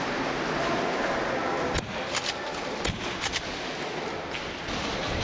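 Airsoft gunfire: two sharp shots about a second apart, each followed by a few lighter clicks, with more faint cracks near the end, over the steady background noise of an indoor arena.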